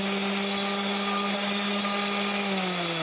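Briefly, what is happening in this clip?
Electric random-orbit sander running with the cut rim of a glass beer bottle pressed to its pad, smoothing the sharp cut edge, with a hiss from the sanding over the motor's steady hum.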